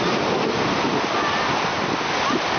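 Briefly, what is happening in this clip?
Steady wash of sea surf with wind rushing over the microphone.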